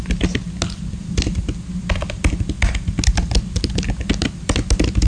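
Typing on a computer keyboard: a quick, irregular run of key clicks that stops at the end, over a faint low hum.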